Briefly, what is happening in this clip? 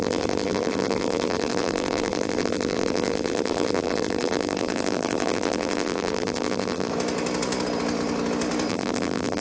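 Chainsaw running at a steady pitch as it cuts at the top of a tree trunk.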